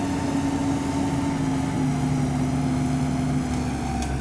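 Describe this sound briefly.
Massey Ferguson 6465 tractor's four-cylinder diesel engine running steadily under load while pulling a reversible plough through the soil.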